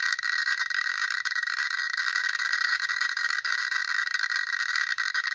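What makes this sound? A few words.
Geiger counter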